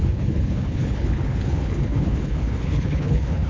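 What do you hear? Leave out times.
Small 70 cc motorcycle engine running steadily while riding, with wind and road noise.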